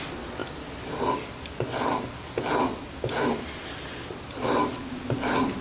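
A swivel knife blade is drawn along a leather strop charged with green compound in about six short scraping strokes, with light ticks as the blade is set down and lifted. This is stropping to polish and keep the cutting edge keen.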